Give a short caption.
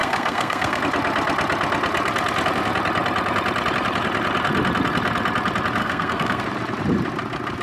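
Kubota ZT140 single-cylinder diesel engine of a two-wheel walking tractor running under load, a steady fast knocking beat of firing pulses as the machine works through the mud.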